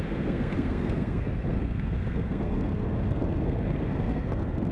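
Wind buffeting a camera microphone held out of the window of a moving pickup truck, a loud steady rumble with the truck's road noise underneath.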